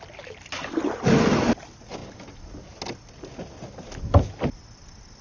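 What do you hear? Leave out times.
A kayak being paddled on calm water: irregular paddle strokes swishing and splashing.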